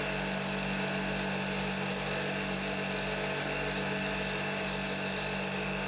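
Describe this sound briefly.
Homemade wood lathe running, its 0.6 kW electric motor (salvaged from a pump station) humming steadily while a hand-held chisel scrapes and cuts a spinning wooden blank, throwing a lot of chips.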